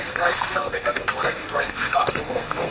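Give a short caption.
Yu-Gi-Oh trading cards being shuffled through by hand one at a time, the card stock giving light irregular clicks and snaps as each card is slid off the stack.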